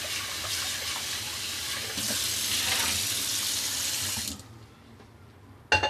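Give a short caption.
Boiled soybeans and their hot cooking water pour into a silicone colander in a stainless steel sink, with water splashing and draining away.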